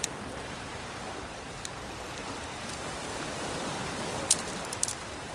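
Steady wash of surf breaking on a rocky shore, with a few sharp pops and crackles from a small fire of dry twigs, the loudest about three-quarters of the way through.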